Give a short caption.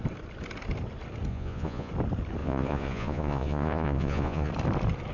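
Wind buffeting the microphone of a mountain bike on a fast downhill trail descent, with the rattle and tyre noise of the bike over rough ground.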